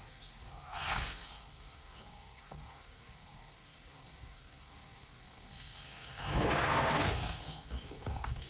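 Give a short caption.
Steady high-pitched drone of insects, with a few soft low bumps now and then.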